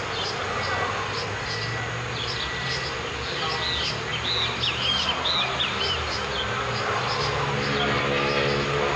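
Outdoor ambience of buzzing insects, with many short high chirps and a louder buzz near the end.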